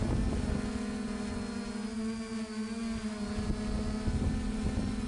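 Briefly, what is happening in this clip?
3DR IRIS+ quadcopter's four electric motors and propellers whining steadily in flight, their pitch wavering slightly as the throttle adjusts.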